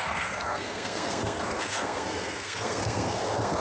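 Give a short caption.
Shark PowerDetect Pet vacuum cleaner running with its crevice tool on a carpeted stair, the suction rushing and changing in pitch as the nozzle moves, with brief rattles of grit and debris being sucked up.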